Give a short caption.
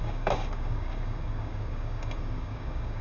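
A few sharp, isolated clicks from handling on a repair bench.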